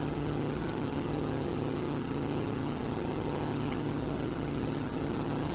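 A steady background hum made of several held tones, like a motor or fan running, with a faint click or two.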